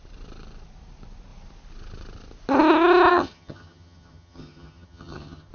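Domestic cat purring softly, then one loud meow lasting under a second a little past the middle; another meow begins right at the end.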